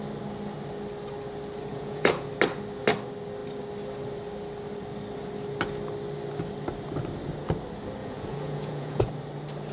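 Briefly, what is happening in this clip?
Sharp knocks and metallic clinks from wood strips being clamped up in steel pipe clamps for an end-grain cutting board glue-up, over a steady low hum.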